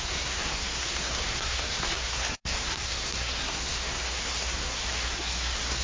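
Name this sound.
film hiss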